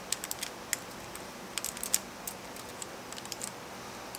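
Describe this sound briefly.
Sharp irregular clicks and taps of a metal fork pressing down through puff pastry onto a parchment-lined metal baking tray as the pastry edges are crimped, over a steady low hum.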